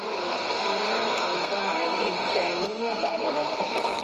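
Weak shortwave AM broadcast on a Sony ICF-2001D receiver: a voice reading Arabic news, half buried in hiss and static, with steady whistle tones from interference running under it.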